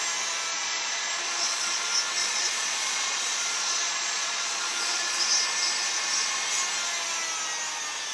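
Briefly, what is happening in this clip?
Flexible-shaft rotary tool running at high speed with a steady whine and rasp as its bit carves a wooden stick handle. The speed dips and recovers a couple of times.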